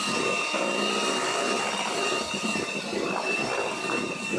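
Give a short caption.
White electric hand mixer running steadily, its beaters whipping cheesecake batter in a plastic bowl, with a steady high motor whine.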